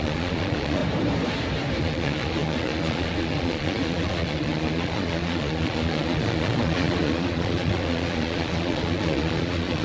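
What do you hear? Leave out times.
A train running at a steady pace, heard as an even, unbroken noise that does not rise or fall.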